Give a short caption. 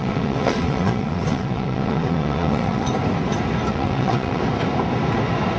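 Loco-hauled passenger train running on the track, heard from an open carriage window: a steady rumble of wheels on rail with clickety-clack over rail joints.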